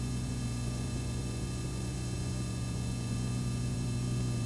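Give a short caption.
Steady low electrical hum with a faint hiss underneath, unchanging throughout; no sound from the scene itself.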